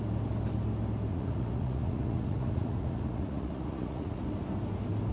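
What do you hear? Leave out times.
Steady low drone of an Isuzu KL-LV280N1 route bus's engine and running gear, heard from inside the cabin.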